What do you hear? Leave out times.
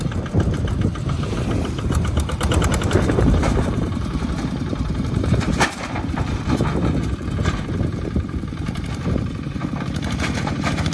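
Single-cylinder diesel engines of two-wheel walking tractors running steadily with a fast, even firing beat as they pull trailers.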